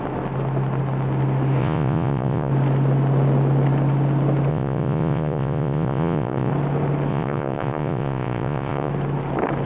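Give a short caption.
1969 Plymouth Road Runner's 440 V8 heard from inside the cabin on a drive.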